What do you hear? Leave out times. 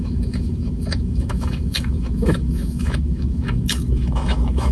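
A person chewing a mouthful of falafel wrapped in pita, with small wet mouth clicks scattered through it, over a steady low hum.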